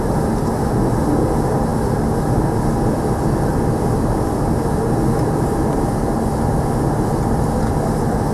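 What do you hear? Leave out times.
Steady engine and cabin rumble inside an airliner taxiing along the runway after landing, with a faint steady hum.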